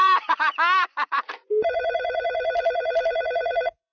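Desk telephone ringing: one ring of a fast, fluttering two-tone trill lasting about two seconds, starting about halfway through. It follows a voice speaking.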